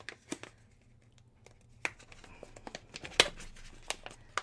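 Plastic gift bag crinkling and rustling as it is opened and its contents handled, with scattered sharp crackles; the loudest comes about three and a half seconds in.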